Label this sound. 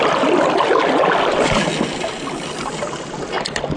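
water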